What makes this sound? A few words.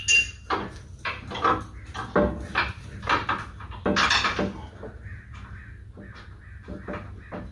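metal parts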